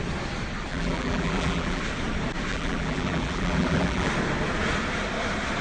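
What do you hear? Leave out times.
Building collapse: a steady rush of falling masonry and rubble as a house comes down.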